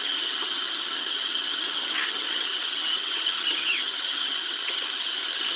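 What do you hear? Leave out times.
Steady hiss with two continuous high-pitched tones, and a few faint clicks.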